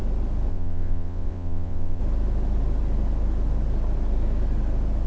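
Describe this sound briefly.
A car driving along, heard from inside the cabin: a steady low rumble of road and engine noise with an even engine hum.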